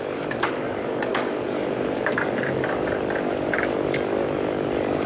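Sharp, light ticks of a celluloid table tennis ball bouncing and being struck during a point, over a steady hall hum.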